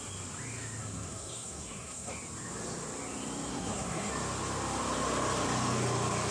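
A steady high insect buzz, with a vehicle engine passing: its rumble builds from about two and a half seconds in, is loudest near the end and then eases off.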